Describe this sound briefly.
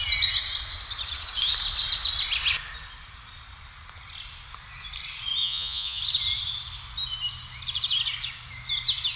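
Several songbirds singing at once, with chirps and a fast trill, over a steady low outdoor rumble.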